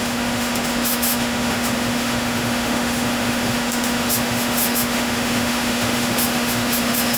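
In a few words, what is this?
spray paint can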